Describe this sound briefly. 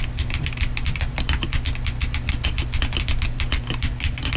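Continuous fast typing on a stock KBDcraft Adam 0110b mechanical keyboard fitted with S² Engine switches and PBT keycaps: a dense, even stream of key clicks.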